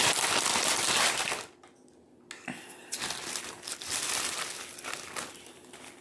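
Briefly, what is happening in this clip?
Boiled crawfish being peeled and eaten close to the microphone: shells cracking and tearing, and chewing, in short scattered bursts.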